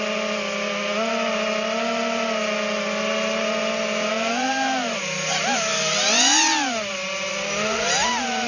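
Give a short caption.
Small FPV racing quadcopter's brushless motors whining, the pitch swooping up and down with each throttle punch during freestyle flying.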